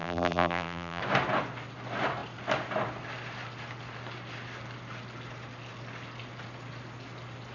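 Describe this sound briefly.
Tap water running steadily into a stainless steel sink during handwashing.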